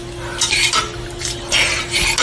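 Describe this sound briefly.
Water spurting from a paw-pedal dog water fountain and splashing as a dog laps and snaps at the jet: a continuous run of wet clicks and splatters over a faint steady hum.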